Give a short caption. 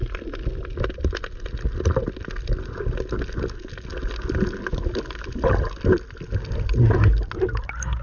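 Muffled underwater sloshing and gurgling heard through a submerged action camera, with a strong low rumble and many small clicks.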